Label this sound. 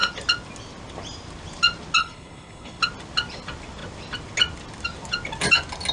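brake caliper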